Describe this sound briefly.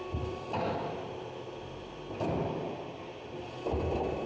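Ruffinatti IM70 confectionery kneader running empty, its blades turning in the bowl with a steady mechanical hum.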